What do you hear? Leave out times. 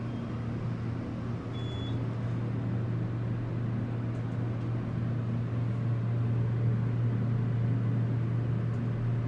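Hydraulic elevator running upward, its pump motor giving a steady, even low hum.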